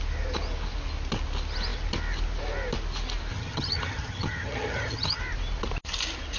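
A short-handled hand hoe chopping into soft earth, with a sharp thud at each stroke, about one to two strokes a second.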